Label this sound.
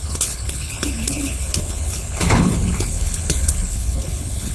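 outdoor ambience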